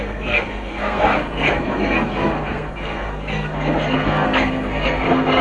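Seagull calls: many short, falling cries in quick succession over a steady hiss, with a low held tone underneath and a second low note coming in about halfway through.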